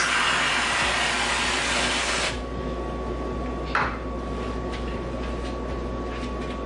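Aerosol can of whipped cream spraying in one long hiss of about two and a half seconds, then a short second spurt a couple of seconds later.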